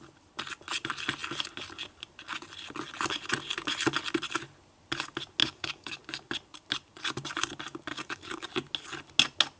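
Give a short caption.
A small wooden stick stirring a wet slime mixture with shaving foam in a tiny glass bowl, in runs of quick sticky clicks and scrapes against the glass.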